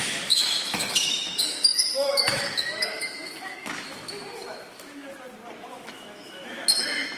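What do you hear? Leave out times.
Basketball game on a gym's hardwood floor: the ball bouncing in repeated sharp thuds, with short high squeaks of sneakers, echoing in the large hall.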